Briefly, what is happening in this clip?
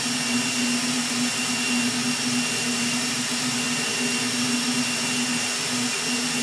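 Rat Rig V-Core 3 400 3D printer running a fast print: a steady whir with a constant whine, from its Delta PFB0412EN-E part-cooling blower fans at 80% speed and the motors driving the toolhead.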